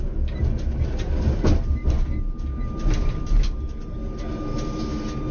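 Tram pulling away from a stop, heard from the driver's cab: a low rumble of the running gear on the rails with repeated clicks and knocks, and a steady high tone from about one and a half seconds in until near the end.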